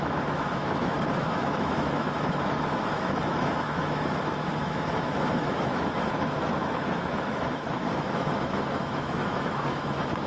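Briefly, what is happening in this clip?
Honda CB1100RS air-cooled inline-four engine running steadily at cruising speed, heard from on board with heavy wind rush over the microphone.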